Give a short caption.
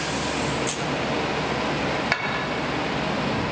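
CNC mill face-milling 6061 aluminium rails flat, a steady hiss of cutting and air.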